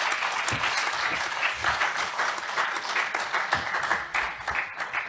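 Audience applauding with many hands clapping, cut off suddenly a little over five seconds in.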